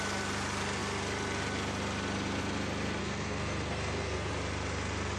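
Small engine of a ride-on lawn tractor running steadily, a constant low hum.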